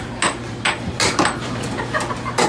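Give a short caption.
Air hockey puck being struck by mallets and clacking off the table's rails in a fast rally: about ten sharp plastic clacks at uneven intervals, over a steady low hum.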